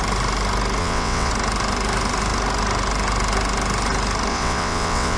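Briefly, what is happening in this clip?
Film projector running steadily: a continuous mechanical whirr with a constant hum.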